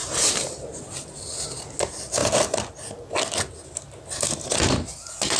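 Hands and scissors working at a small cardboard parcel: a string of irregular clicks and knocks, with one heavier thump about four and a half seconds in.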